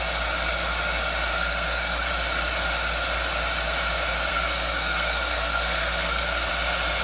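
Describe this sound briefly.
Small handheld craft heat gun blowing steadily, a continuous rush of air with a high fan whine, as it heats wet epoxy resin to thin and spread the white pigment paste.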